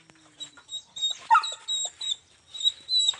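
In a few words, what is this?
dog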